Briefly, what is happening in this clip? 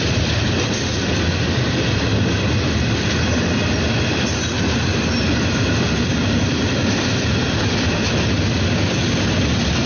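Freight cars loaded with steel coils rolling steadily past close by: a continuous rumble and clatter of steel wheels on the rails.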